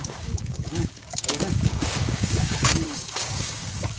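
Sea water splashing and lapping against the hull of a small outrigger fishing boat, with a couple of sharper splashes about a second and a half and three seconds in.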